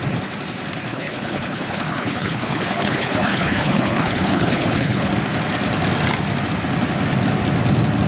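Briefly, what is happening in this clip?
Several cruiser motorcycles idling and creeping along in slow, crowded street traffic.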